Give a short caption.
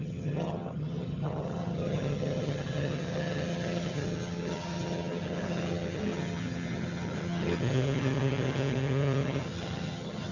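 Small mini speedway motorcycle engines running.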